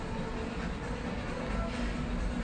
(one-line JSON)
{"title": "Zhongshan Dist., Taipei City - In the underground mall", "date": "2013-10-31 18:25:00", "description": "Underground shopping street, From the station to department stores, Binaural recordings, Sony PCM D50 + Soundman OKM II ( SoundMap20131031- 10)", "latitude": "25.05", "longitude": "121.52", "altitude": "11", "timezone": "Asia/Taipei"}